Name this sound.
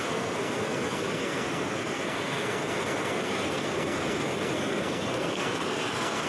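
surf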